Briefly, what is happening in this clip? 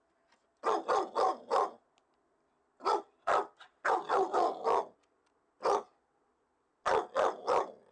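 Young white dog barking loudly in quick bursts of one to five barks, about twenty barks in all, with short pauses between bursts.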